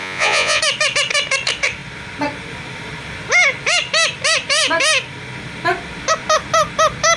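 Pet green parakeet squawking: short, sharp calls in quick runs of several a second, coming in four bursts with short pauses between.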